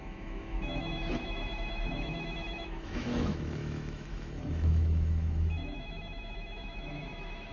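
A telephone ringing twice, each ring a pulsing bell about two seconds long. Between the rings a rush of hiss rises, then a deep hum swells about four and a half seconds in, the loudest moment.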